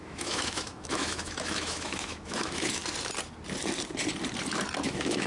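Loose small metal IBM typewriter parts clinking and rattling against each other as a hand rummages through a heap of them, with some crinkling of small plastic parts bags. The clatter is irregular and goes on almost without a break.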